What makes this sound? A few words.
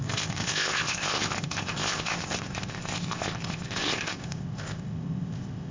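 card pack wrapper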